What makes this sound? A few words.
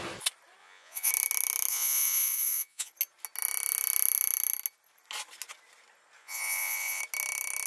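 engraving graver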